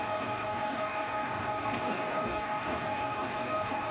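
Canon G-series ink-tank printer running its ink-charging cycle: the mechanism hums steadily with a few held tones as it draws ink through the tubes to the print head.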